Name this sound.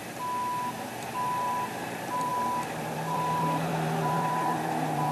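backup alarm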